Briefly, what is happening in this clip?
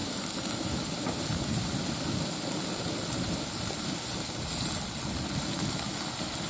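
Ground beef and onions sizzling steadily on a Blackstone flat-top griddle.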